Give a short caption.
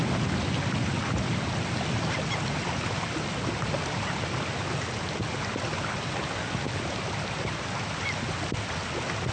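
Steady rain, with scattered drops ticking close to the microphone.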